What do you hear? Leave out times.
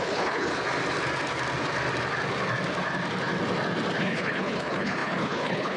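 O gauge three-rail model train running steadily, heard up close from a car riding in the train: the continuous rolling rumble of its wheels on the track, with a faint steady whine above it.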